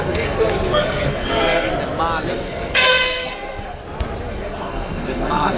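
A single short, loud horn blast about two and a half seconds in, the ring's timing horn signalling the start of the round, over voices and shouts around the ring.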